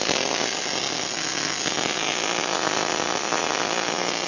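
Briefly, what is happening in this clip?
MIG welding arc on steel plate, burning steadily as a carriage-driven torch lays a bead with the drag (pull) technique at a severe torch angle.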